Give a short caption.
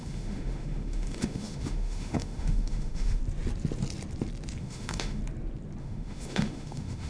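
Disposable gloves rubbing and squeezing a silicone pimple-popping practice pad, with soft crinkling and scattered small clicks.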